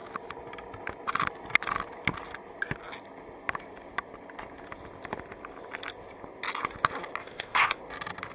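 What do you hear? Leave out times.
Crabs' legs and shells clicking and scraping against an underwater camera housing and the wire mesh of a crab trap, heard underwater.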